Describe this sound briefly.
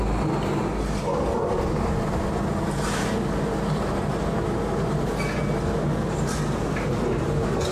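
Steady low drone of heavy demolition machinery running, with wind rumbling on the microphone and a few scattered clanks and crunches.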